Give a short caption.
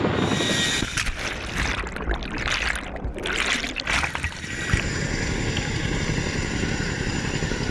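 CH-47 Chinook tandem-rotor helicopter hovering low over water, its rotors and engines making a dense steady noise. The sound changes abruptly several times as different shots follow one another, with gusty stretches in between.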